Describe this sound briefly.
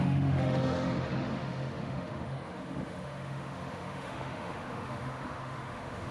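Car driving along a street: steady engine and road noise.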